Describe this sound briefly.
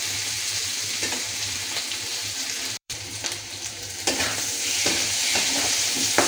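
Boiled, halved baby potatoes sizzling in hot oil in a steel kadhai, being fried until crisp, with a spatula stirring and scraping against the pan now and then.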